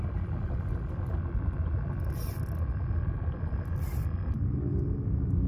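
Steady low rumble of a pedal-driven kayak under way, the Old Town Sportsman's foot-pedal drive turning over water. About four seconds in, a steady mechanical hum joins it.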